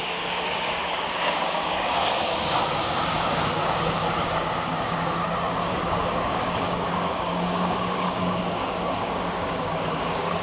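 Boat engine running with a steady drone, growing louder about one and a half seconds in.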